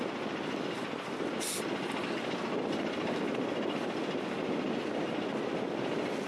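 Steady, loud wind rushing and buffeting against the microphone, with a brief sharper hiss about two seconds in.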